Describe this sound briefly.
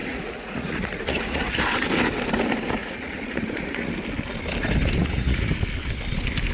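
Full-suspension mountain bike clattering down a rough downhill trail: tyres crunching over rocks and dirt, with constant knocks and rattles from the frame, chain and suspension. Wind buffets the action camera's microphone.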